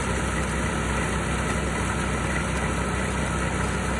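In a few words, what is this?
snowblower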